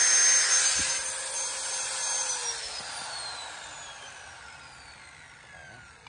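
Electric angle grinder running at full speed, grinding a thin steel rod, then switched off about two seconds in; its whine falls steadily in pitch and fades as the disc spins down.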